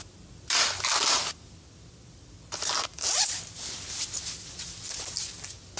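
Clothes rustling in a few short swishes as they are stuffed into a hard-shell suitcase, then softer clicking and rustling as the suitcase is closed.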